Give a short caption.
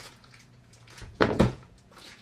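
Thin plastic packaging crinkling as it is pulled open around small plastic toy plates.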